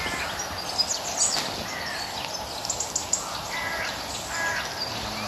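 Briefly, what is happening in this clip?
Birds calling outdoors over a steady background hiss.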